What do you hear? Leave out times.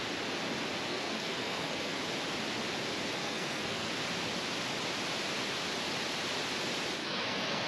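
Steady rushing of a large waterfall, water pouring over a broad rock ledge.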